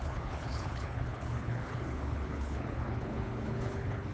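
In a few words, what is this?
vehicle engine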